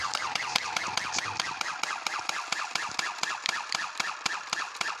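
Battery-powered airsoft-style BB rifle firing on full auto: a fast, steady string of shots, many a second, that keeps going without a break.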